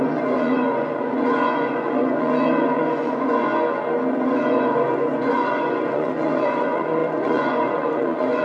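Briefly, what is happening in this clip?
Bells of St Peter's Basilica pealing in a continuous, even run of strikes, their tones ringing on and overlapping.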